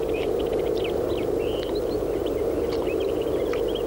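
Birds chirping, with many short, high calls scattered throughout, over a steady low rushing background.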